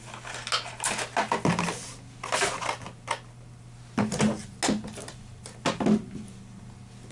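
Scattered clicks, taps and knocks of hands handling trading-card packaging and shrink-wrapped card boxes on a table, with one sharper knock about two-thirds of the way through. A steady low hum runs underneath.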